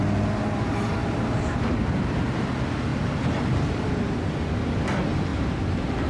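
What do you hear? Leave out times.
Diesel engines of tracked hydraulic excavators running steadily under load as they dig soil and load a ten-wheel dump truck, with a few sharp knocks.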